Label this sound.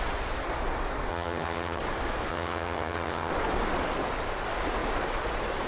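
ambient noise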